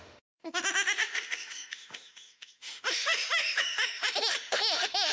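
A person laughing in quick runs of short syllables that rise and fall in pitch. It starts about half a second in, eases off briefly, then grows louder and denser near the end.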